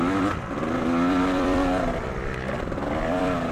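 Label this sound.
motorcycle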